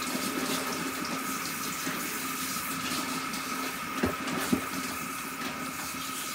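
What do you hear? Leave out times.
Water spraying steadily from a handheld shower sprayer onto a dog's coat, with a faint steady whine in the flow.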